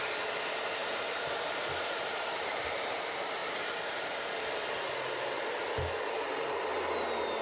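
Makita 9069 9-inch angle grinder's motor running flat out with a high whine that climbs quickly as it spins up, then holds steady. The smashed bevel gear in the head means the motor spins freely without driving the disc. The sound stops abruptly near the end.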